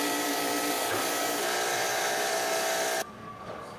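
Small electric motor of a landing-gear training aid running with a steady whine, working the gear's downlock linkage. It cuts off abruptly about three seconds in, leaving a faint hiss.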